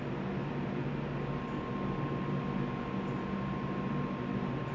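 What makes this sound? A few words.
machinery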